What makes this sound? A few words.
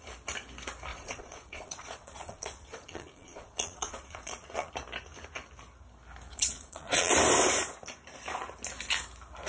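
noodle slurping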